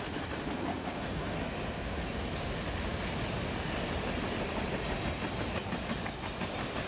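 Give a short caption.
Canadian Pacific grain train of covered hopper cars rolling by, a steady rumble of steel wheels on the rails with clickety-clack over the rail joints.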